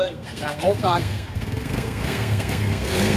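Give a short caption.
Sport motorcycle engine running and being revved, its pitch rising and falling several times.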